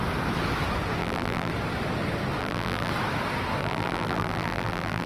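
Small ocean waves washing onto a sandy beach under a steady wind, with low wind rumble on the microphone.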